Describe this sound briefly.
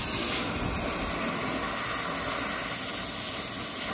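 Brazing torch flame hissing steadily as it heats a copper pipe joint, swelling a little in loudness as the flame is moved.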